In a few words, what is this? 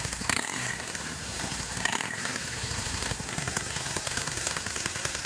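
motorcycle engine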